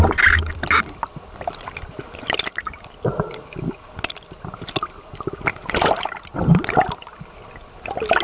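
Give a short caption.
Water heard from just below the surface: irregular sloshing and gurgling as a snorkeler strokes and paddles through it, with scattered sharp splashes and a few low rumbling surges.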